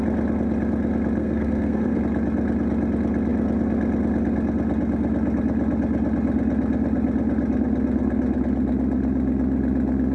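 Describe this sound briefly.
2020 Ford Mustang GT's 5.0-litre V8 idling steadily after a cold start, heard through a straight-piped MBRP cat-back exhaust.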